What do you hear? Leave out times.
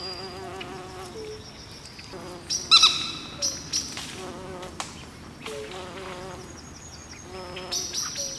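Outdoor nature ambience of small bird chirps and whistles over the buzz of flies or other insects.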